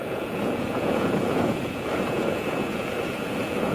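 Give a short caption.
Motorbike riding at steady road speed: engine running with rushing wind and road noise on the microphone, and a thin steady whine above it.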